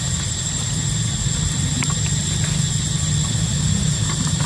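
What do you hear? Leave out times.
A steady, high-pitched insect chorus keeps up an unbroken shrill drone over a low, steady rumble.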